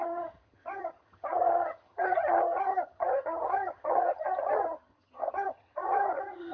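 Hunting hounds baying, a run of drawn-out calls that rise and fall in pitch, one after another about every half second to second. The baying stops near the end, and a faint rustling hiss follows.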